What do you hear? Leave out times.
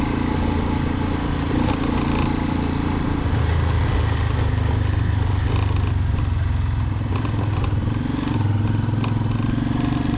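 Honda Transalp 600's V-twin engine running steadily while the motorcycle is ridden, with an even rushing noise above the engine note.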